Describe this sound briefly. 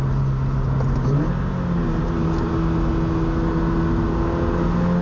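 Toyota GR86's 2.4-litre flat-four with a Borla S-type cat-back exhaust, heard from inside the cabin while driving, over a steady rumble of road noise. The engine note rises and falls several times.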